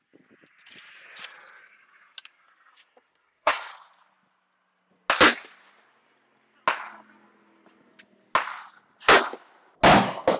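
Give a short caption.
A string of gunshots at an outdoor range: about a dozen sharp reports, each with a short echoing tail, irregularly spaced with some in quick pairs.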